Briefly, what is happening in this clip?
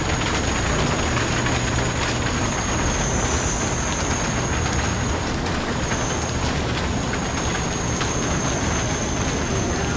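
Steady rain falling as an even hiss, with a low rumble underneath.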